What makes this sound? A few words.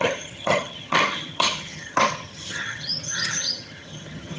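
hand slap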